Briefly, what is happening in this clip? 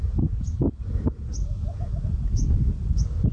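A small bird chirping repeatedly in short, high notes over a loud, steady low rumble, with a few sharp knocks.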